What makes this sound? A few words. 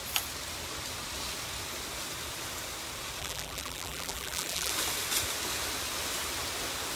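background noise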